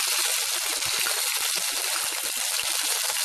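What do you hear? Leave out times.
Crushed garlic and ginger hitting hot coconut oil in a non-stick pan.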